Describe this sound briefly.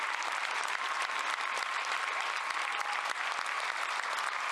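Audience applauding.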